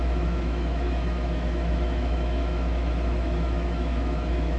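Steady low mechanical hum with several steady tones, unchanging throughout.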